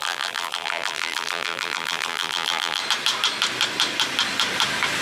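Rapid, even mechanical ticking, about six sharp ticks a second.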